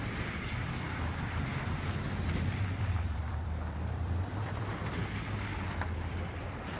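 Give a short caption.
Several cars speeding across a gravel lot.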